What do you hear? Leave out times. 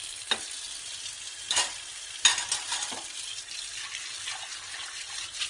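Kitchen tap running steadily into a sink while a plate is rinsed and scrubbed under the stream, with a few short clinks of crockery being handled.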